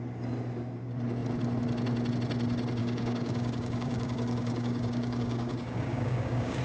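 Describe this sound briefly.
Wood lathe running with a steady motor hum.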